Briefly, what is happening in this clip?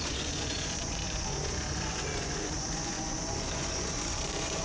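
Chairlift ride in summer: a steady high-pitched insect chorus from the grassy slope over a low rumble of wind and the moving lift.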